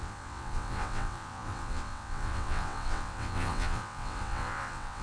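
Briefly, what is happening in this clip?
Car driving on a street, heard from inside the cabin through a dash camera: a steady low rumble of engine and tyres as the car picks up speed.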